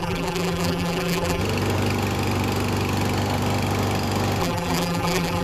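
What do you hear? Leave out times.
Husqvarna walk-behind mower's single-cylinder OHV engine running steadily while warming up. Its automatic choke is still slowly opening, which the mechanic says makes it sputter and smoke for a while before it runs normally.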